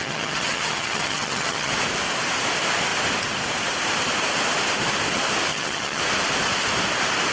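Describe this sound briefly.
Strong ocean surf breaking and washing onto the shore: a continuous rushing hiss that slowly swells and eases.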